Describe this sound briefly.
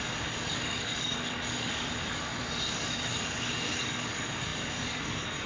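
Diesel railcar rolling slowly into a station, its wheels squealing in high, thin tones over the low rumble of the running gear.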